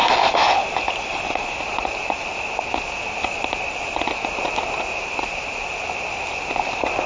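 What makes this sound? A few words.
leaf litter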